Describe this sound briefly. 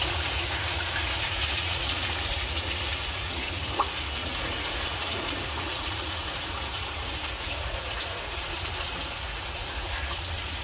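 Unniyappam batter sizzling and frying in hot oil in the wells of an aluminium unniyappam pan.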